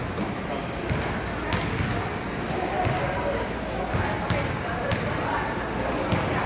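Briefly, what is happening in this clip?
Indistinct crowd chatter in a gymnasium.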